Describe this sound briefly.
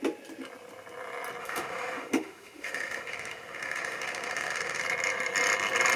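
00-gauge model train running on sectional track: the locomotive's small electric motor whirs steadily with the wheels rattling over the rails, growing louder as the train comes close.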